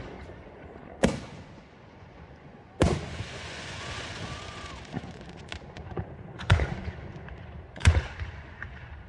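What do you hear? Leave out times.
Aerial fireworks shells bursting overhead.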